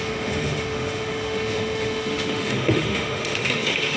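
Steady hum of a hall's ceiling fans and air conditioners, with a few light clicks and knocks from about three seconds in.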